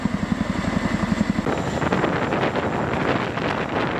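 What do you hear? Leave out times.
CH-47 Chinook tandem-rotor helicopter flying.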